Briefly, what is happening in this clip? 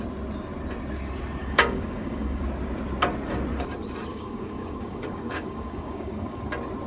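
Handheld gas torch hissing steadily while a flat scraper blade works blistering paint off a steel panel, with scattered scrapes and sharp clicks of the blade on the metal.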